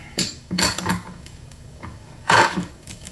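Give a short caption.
Metal clicks and clinks of a wrench working the steel hose fitting on the base of a high-pressure hand pump, in scattered taps with short pauses.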